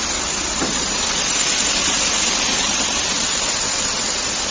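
Wheat grain pouring in a steady stream out of a tipped tractor trolley's open tailgate onto a concrete floor, a continuous rushing hiss that swells slightly in the middle.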